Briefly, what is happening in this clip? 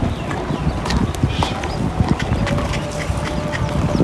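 A herd of goats moving along a dirt road: a patter of hooves and footsteps scuffing the ground.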